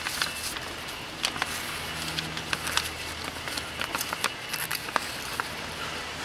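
Paper rustling as a printed instruction manual's pages are turned and the booklets and papers are handled, in many small scattered crinkles and ticks, with a faint low hum underneath.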